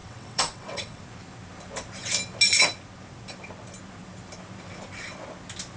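Glass spice jars and lids clinking and tapping on a kitchen counter as they are handled: a few scattered clicks, the loudest a ringing glassy clink about two and a half seconds in, over a faint low hum.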